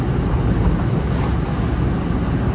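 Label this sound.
paintbrush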